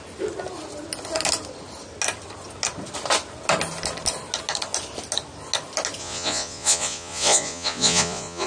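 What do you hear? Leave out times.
Steel open-end spanner clicking and tapping on the knife-clamping bolts of a wood planer's cutter block as the blades are set: a string of irregular, sharp metal clicks.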